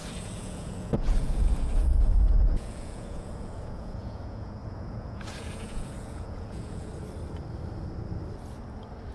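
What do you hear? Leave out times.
Kayak paddling: double-bladed paddle strokes in the water with splashing and dripping, and scattered knocks of the paddle and gear against the plastic hull.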